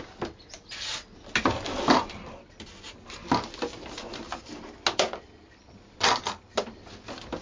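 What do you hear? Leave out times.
Irregular knocks, clicks and scraping from the plastic housing of a red upright vacuum cleaner being handled and turned upright.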